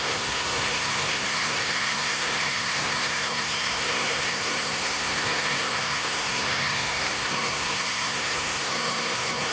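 Corded electric drill spinning a purple foam polishing pad with rubbing compound against a car's painted door: a steady whine over a hiss. The drill speeds back up to full pitch right at the start, then runs evenly. This is the rubbing-compound step that buffs away the haze left by sanding out clear-coat scratches.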